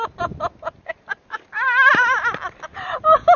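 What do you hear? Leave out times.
A woman laughing out loud in fast strings of 'ha-ha-ha' with wavering pitch, stopping briefly a couple of times. This is a deliberate, sustained laughter-yoga laugh.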